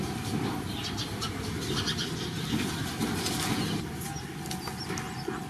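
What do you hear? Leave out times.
Rustling in grass over a steady background hiss, as animals shuffle and nose around.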